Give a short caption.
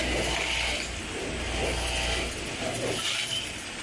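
Popping boba filling and packing machine running.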